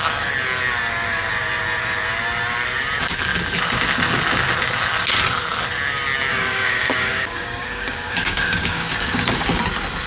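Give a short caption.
K'nex ball machine running: a steady motor hum under irregular clicks and clacks as plastic balls roll and drop along the tracks.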